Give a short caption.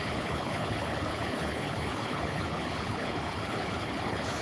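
Steady rushing of creek water flowing past the bank.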